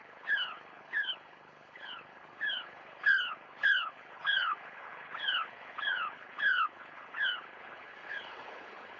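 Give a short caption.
Gulls calling over and over.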